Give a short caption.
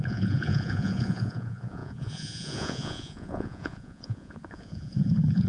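Scuba regulator breathing underwater: a short hiss on each inhale.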